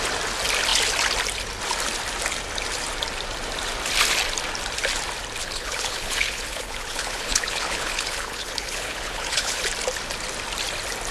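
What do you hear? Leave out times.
Ocean waves washing in and splashing at the shore, a steady rush of water broken by frequent small splashes.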